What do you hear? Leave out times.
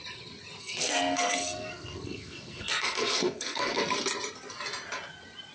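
Stainless-steel cookware clanking and ringing as the lid comes off a steamer pot and a metal cake tin is scraped and lifted out with a long steel spoon. The clatter comes in three bursts.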